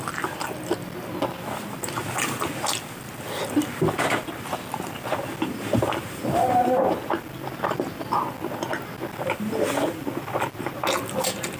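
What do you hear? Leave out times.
Close-miked chewing of mutton curry and rice eaten by hand, with many short mouth clicks throughout.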